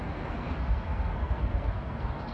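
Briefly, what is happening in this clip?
Outdoor garden ambience with an uneven low rumble on the microphone.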